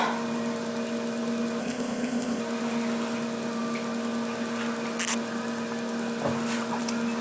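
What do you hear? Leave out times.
Steady electrical mains hum.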